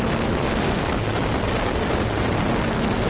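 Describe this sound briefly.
A drone's propellers and motors running steadily, with wind buffeting the onboard camera's microphone. A steady low hum comes and goes under the dense noise.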